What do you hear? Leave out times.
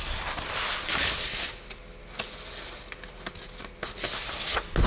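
Handling noises close to the microphone.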